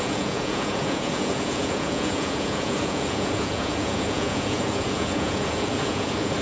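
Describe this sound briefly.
High-voltage arcs from two stacked microwave oven transformers crawling across an LG plasma display panel. They make a steady crackling hiss over a low transformer hum.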